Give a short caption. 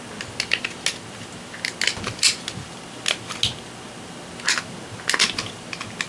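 Hard plastic toy pieces clicking and clacking as they are handled and set aside: irregular sharp clicks, a few at a time.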